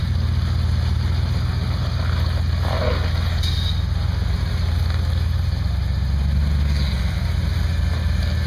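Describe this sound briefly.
Rock buggy's engine running at low revs as it crawls over rock ledges, the throttle swelling and easing several times.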